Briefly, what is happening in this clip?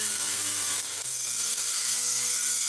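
Angle grinder with a cut-off disc cutting through a school bus's sheet-metal side panel, its motor whine wavering as the load changes.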